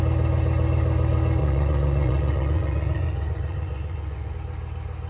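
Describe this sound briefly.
Exhaust of a 2005 Chevrolet Silverado 1500's 5.3-litre V8 idling steadily, heard close at the tailpipe, with the engine still warming up after a cold start.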